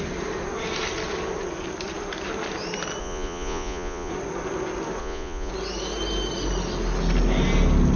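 Insects buzzing and chirping steadily in tropical forest ambience, with a high call that rises and falls in pitch twice, a few seconds apart.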